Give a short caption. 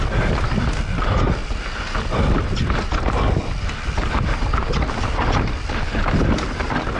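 Transition Spire 29er enduro mountain bike descending a dirt trail at speed: tyres on loose ground and the bike rattling and knocking over rough terrain, with wind buffeting the action camera's microphone.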